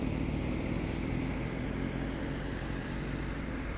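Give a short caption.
Cruiser motorcycle engine running at low revs through slow, tight turns, its pitch and loudness rising and falling slightly as the throttle is eased on and off.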